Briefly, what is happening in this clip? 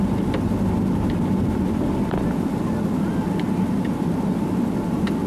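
Steady low rumble of a car's engine and tyres heard from inside the cabin while driving, with a few faint ticks.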